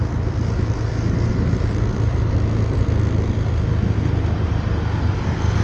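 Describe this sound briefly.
Motorbike riding on a winding road, heard from the rider's seat: a steady low engine hum under a rushing noise of wind and tyres.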